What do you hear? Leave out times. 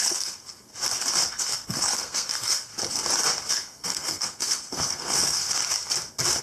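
A knife cutting the packing tape of a cardboard box, with tape tearing and cardboard flaps scraping and clicking.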